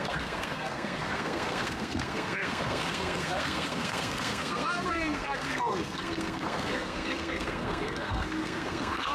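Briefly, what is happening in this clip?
Kayak paddling on a lake: paddle strokes and water against the hull, with wind buffeting the microphone and several people talking indistinctly in the background.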